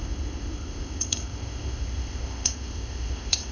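A computer mouse clicking: two quick clicks about a second in, then single clicks near the end, over a faint, steady low hum.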